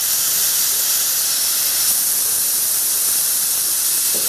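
Compressed air hissing steadily out of a small high-pressure air cylinder as its top valve is held open, releasing the air that the compressor has just pumped into it.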